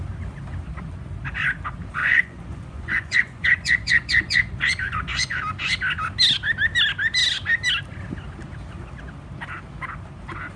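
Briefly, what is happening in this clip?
Chinese hwamei (họa mi) singing in its cage.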